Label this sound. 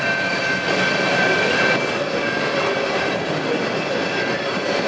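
freight train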